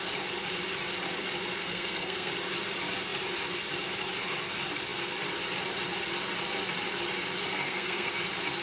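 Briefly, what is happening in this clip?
Myford lathe running slowly with a cast-iron flywheel bolted to its faceplate, a cutting tool turning down the flywheel's hub. A steady machine running sound with a few held tones, unbroken throughout.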